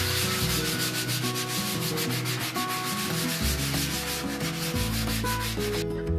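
Crumpled plastic cling wrap scrubbing detergent over a stainless-steel sink, a rasping rub in quick repeated strokes that stops shortly before the end.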